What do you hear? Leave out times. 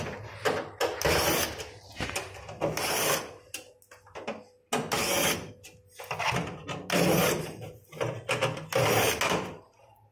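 Screws being worked out of a kitchen chimney's sheet-metal motor housing with a screwdriver: a string of short, irregular mechanical bursts and metallic rattles, about a dozen.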